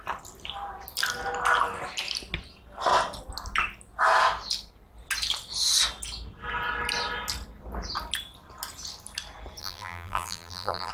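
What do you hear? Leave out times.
Close-up eating sounds of two people eating rice and curry with their fingers: wet chewing, lip smacks and sucking, with the squish of fingers mixing rice and curry. They come as many short, irregular clicks and smacks.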